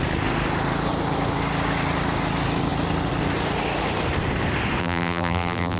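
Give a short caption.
Racing kart engine running hard, its note rising and falling as the throttle opens and closes, over a steady rushing noise.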